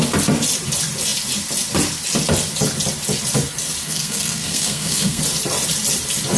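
Hot water running from a kitchen tap into a stainless steel sink, with irregular scratchy strokes of stainless steel wool scrubbing a small stainless steel part under the stream. The sharpest strokes come about half a second in.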